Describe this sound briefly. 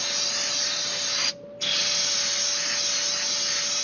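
Air-powered undercoating spray wand, fed straight from an air compressor, hissing steadily while spraying Fluid Film under a truck.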